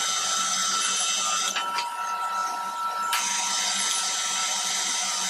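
MIG welder's wire feed running, a steady mechanical whine with a hiss, as wire is fed through the torch cable. The hiss drops away for about a second and a half around one and a half seconds in, then comes back.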